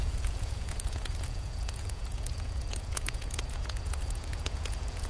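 Campfire burning, with irregular sharp crackles and pops over a steady low rumble.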